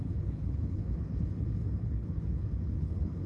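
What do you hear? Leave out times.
Inside the cabin of a McDonnell Douglas MD-88 airliner in flight, a steady low rumble of its rear-mounted Pratt & Whitney JT8D turbofans and rushing air, with a faint high whine above it.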